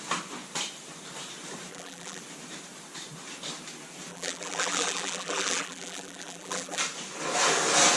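Old convertible roof covering being pulled and handled on the roof frame: a couple of short clicks at first, then two longer stretches of rustling and scraping, the second and loudest near the end.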